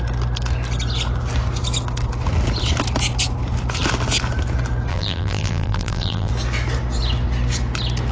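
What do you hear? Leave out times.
A flock of pine siskins calling, many short high chirps and twitters throughout, with scattered sharp ticks, over a steady low city rumble.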